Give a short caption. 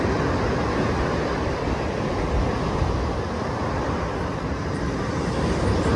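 Small waves breaking and washing up a sandy beach.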